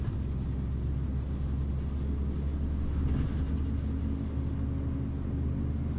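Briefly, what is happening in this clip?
Scania OmniLink city bus engine running while the bus is under way, a steady low drone whose pitch shifts up and down as it goes.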